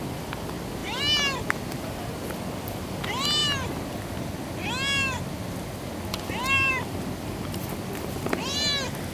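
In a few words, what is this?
cat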